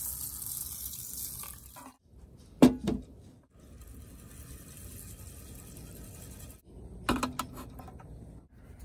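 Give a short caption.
Aluminium mess tin and its lid being handled while rice is cooked.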